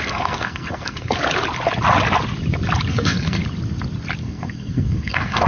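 Shallow muddy water splashing and sloshing in irregular bursts as feet wade through it and a mesh trap is set in it, over a steady low rumble.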